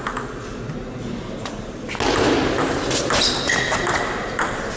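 Table tennis rally: the celluloid ball clicking off rubber bats and the table, about two hits a second, with one louder thump about two seconds in.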